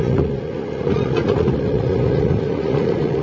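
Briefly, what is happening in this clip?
Kobelco SK200 hydraulic excavator's diesel engine running steadily under working load.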